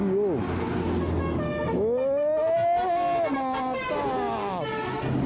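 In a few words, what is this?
bus horn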